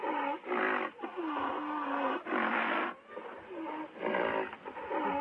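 Rhinoceros calling repeatedly: about six short pitched calls, each dipping and then rising in pitch, with a longer call about one and a half seconds in.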